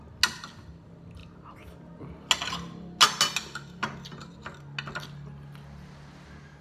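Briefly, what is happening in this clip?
Metal spoon and fork clinking and scraping against a plate during a meal, in scattered sharp clinks.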